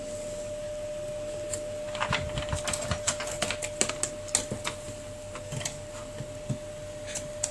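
Quick runs of light plastic clicks and taps as a partly opened Samsung Galaxy Tab 4 10.1 tablet, its cracked glass and loose frame are handled and turned over. The clicks are densest in the middle, with a few single taps later. A faint steady hum runs underneath.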